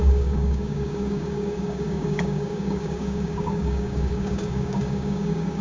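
Steady hum of a fishing boat's motor running at slow trolling speed, with a few faint knocks.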